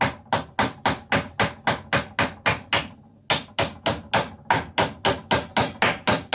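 Small hammer tapping a small nail into the thin back panel of a wooden cabinet, driving it in to refasten the panel. It is a quick, even run of sharp taps, about three to four a second, with a brief pause about two and a half seconds in.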